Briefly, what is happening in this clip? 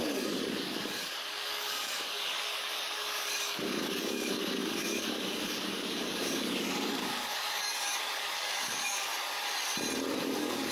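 Handheld electric rotary carving tool running steadily with a small bit, grinding into wood.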